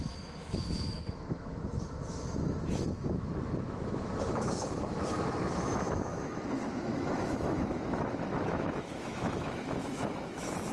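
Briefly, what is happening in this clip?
Freight train of Pertamina fuel tank wagons hauled by a KAI diesel locomotive, passing close on a curve. The wheels clatter steadily over the rails, with a few brief high-pitched wheel squeals.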